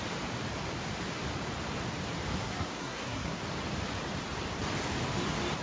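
Floodwater rushing out below a dam's open gates, a steady wash of churning white water. The hiss turns brighter for about a second near the end.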